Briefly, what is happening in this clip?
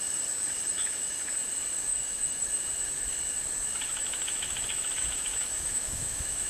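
Night chorus of insects such as crickets: one steady, very high continuous whine.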